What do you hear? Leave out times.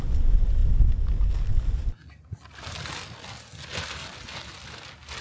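Wind buffeting the microphone in long stretches of heavy low rumble that start and stop abruptly, with rustling of camouflage netting and dry brush and scattered footsteps and clicks.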